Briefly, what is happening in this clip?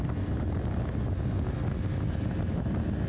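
BMW G310 R's single-cylinder engine running at a steady highway cruise, its tone holding even, mixed with wind rushing over the microphone and road noise.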